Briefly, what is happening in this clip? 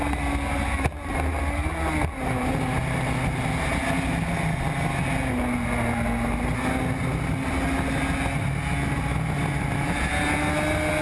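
Suzuki RG500's square-four two-stroke engine running hard on track, heard from on board: the engine note rises and falls with the throttle, with a few brief dips in the sound.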